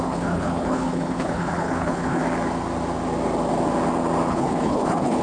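News helicopter flying off overhead: a steady engine and rotor drone that swells slightly partway through.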